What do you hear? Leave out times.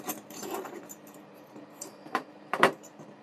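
Metal cooling fins of a microwave-oven magnetron clinking and scraping as they are handled and pried apart with a screwdriver: irregular metallic clicks and taps.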